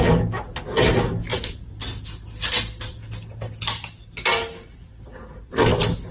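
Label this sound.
rubbing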